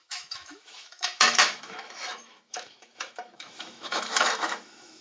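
Metal rip fence of a Sip 14-inch bandsaw being fitted onto the table's front rail: irregular clattering and scraping of metal on metal as it is slid along and clamped down.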